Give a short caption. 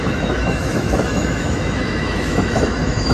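Amtrak San Joaquin bilevel passenger cars rolling slowly past on the station track as the train comes in to its final stop: a steady rumble of wheels on rail, with faint high wheel squeals now and then.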